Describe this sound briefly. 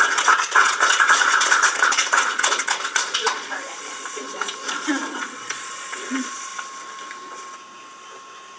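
Small audience applauding after a snare drum solo.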